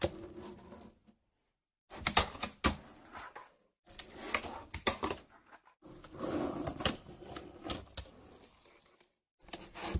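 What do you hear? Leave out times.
Fingerboard ridden by hand on wooden and particle-board ramps and a table: runs of small wheels rolling, broken by sharp clicks of the board striking and landing.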